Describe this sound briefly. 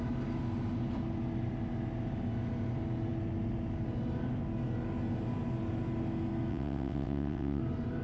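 ASV RT-40 compact track loader's diesel engine running steadily under load, heard from inside the open cab, while the bucket scalps sod and is raised with a load of turf.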